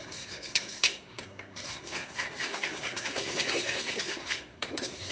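Wire whisk beating a thick coconut-and-peanut-butter batter in a stainless steel bowl: quick, rapid scraping and clinking strokes against the metal, with a brief pause about four and a half seconds in.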